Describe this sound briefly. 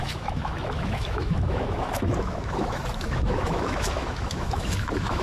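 Kayak paddling on a river: paddle blades dipping and splashing, water dripping and trickling, and now and then a louder knock, over a steady rush of wind on the microphone.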